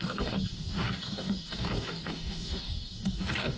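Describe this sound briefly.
Metal chain fish stringer clinking and knocking against the aluminium canoe's gunwale as it is handled, a scatter of sharp clicks and taps.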